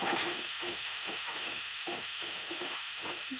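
Onion-tomato masala sizzling in a kadhai as a metal spatula stirs and scrapes it against the pan in quick repeated strokes. The masala is being fried (bhuna) until done.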